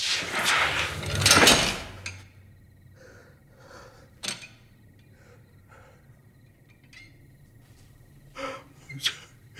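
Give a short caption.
Two men in a strangling struggle as one is throttled with a bicycle U-lock: loud straining grunts, choking gasps and thumps.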